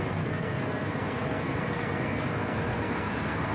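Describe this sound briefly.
Tractor engine running while a trailed potato digger works, with its rattling elevator and potatoes and clods clattering in many quick knocks.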